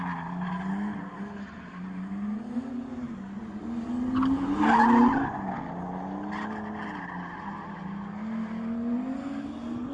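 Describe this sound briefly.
Nissan Silvia drift car sliding on the throttle. Its engine revs rise and fall over and over while the rear tyres squeal.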